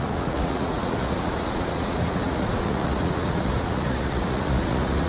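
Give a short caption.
Steady rush of airflow and propeller noise from a Bixler 2 RC foam plane in flight, its NTM 35-30 1400kv brushless motor spinning a 9x6 propeller, picked up by the camera on board.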